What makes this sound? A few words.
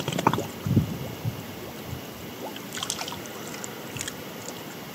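water splashing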